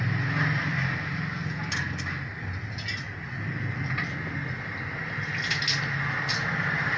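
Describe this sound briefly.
A metal cooking pot and utensils give a few sharp clinks over a steady low hum.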